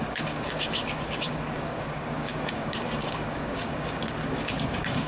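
A deck of Exploding Kittens playing cards being shuffled slowly by hand, heard as faint, irregular soft clicks and rubbing of the cards.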